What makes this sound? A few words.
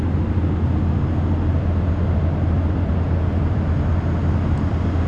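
urban background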